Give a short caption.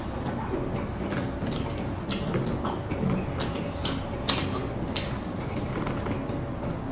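Close-up chewing of a mouthful of pancit miki noodles with squid.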